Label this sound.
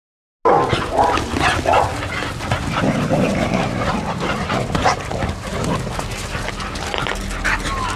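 dog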